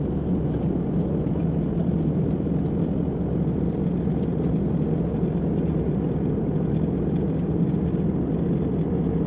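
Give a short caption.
Steady, low-pitched cabin noise of an airliner in flight: engine and airflow noise heard from inside the cabin at a window seat over the wing.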